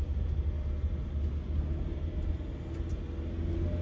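Steady low road rumble of a car being driven, heard from inside the cabin.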